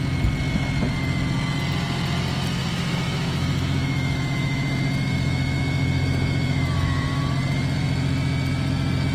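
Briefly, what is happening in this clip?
Electric fishing reel's motor whining as it winds a hairtail rig up from depth, its pitch sagging and recovering as the load on the line changes.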